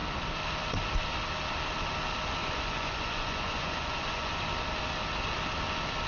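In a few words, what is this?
room noise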